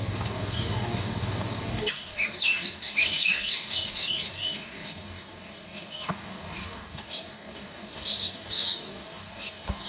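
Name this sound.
hornbill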